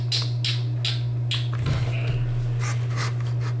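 Computer mouse clicking: a string of irregular sharp clicks, most of them in the first two seconds, over a steady low electrical hum.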